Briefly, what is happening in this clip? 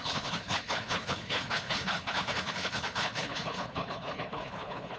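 Steam locomotive working hard under a heavy exhaust plume, its exhaust chuffing in a fast, even rhythm with steam hissing.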